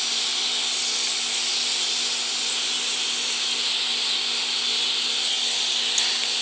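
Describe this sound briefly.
Steady high-pitched hiss of an insect chorus, unbroken throughout, with a couple of faint clicks.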